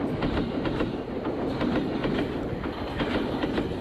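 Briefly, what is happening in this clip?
Battery-powered toy train running on plastic track, its wheels and wagons clattering in a rapid stream of small clicks over the track joints.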